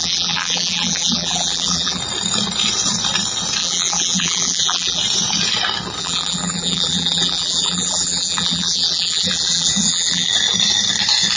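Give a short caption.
Electric arc welding on a pipe fitting: the arc gives a steady hiss with scattered crackles.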